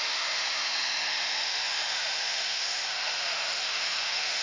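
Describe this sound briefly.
International Harvester turbocharged diesel tractor engine running hard under full load while pulling a weight-transfer sled, with a steady high-pitched whine over the engine note.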